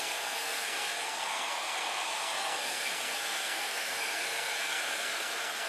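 Salon Series 1875-watt handheld hair dryer running on its low setting: a steady, even rush of fan and air noise.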